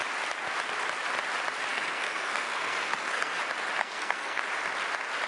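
Audience applause, dense and steady, that falls away sharply near the end.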